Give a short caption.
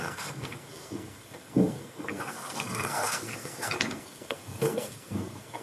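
Packaging and parts being handled during an unboxing: uneven rustling, rubbing and small clicks, opening with two short rasping bursts.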